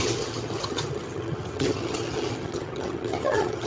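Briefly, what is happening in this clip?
Plastic cling-film wrap on a cardboard parcel crinkling and tearing as scissors cut through it, with irregular sharp snips and clicks from the blades and the cardboard.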